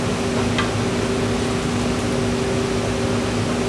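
Steady mechanical hum with a hiss, the running background of a commercial kitchen's equipment, with one faint tick about a second in.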